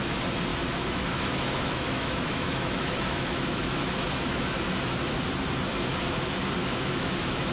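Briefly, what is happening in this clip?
Steady rush of airflow over a Schweizer SGS 2-32 glider in soaring flight, an even noise with no engine.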